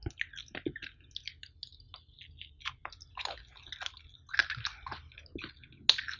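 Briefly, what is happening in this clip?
Close-miked chewing of cheesy pizza: irregular wet mouth clicks and small crackles of crust.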